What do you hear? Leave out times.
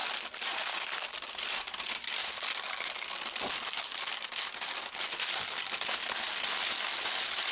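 Paper crinkling and rustling as hands press and smooth it flat and work a glass jar over it on a wooden bench.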